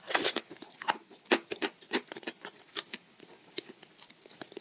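Close-up wet mouth sounds of eating thick wet chalk paste: a run of small sticky smacks and clicks, with a short louder rustle about half a second in.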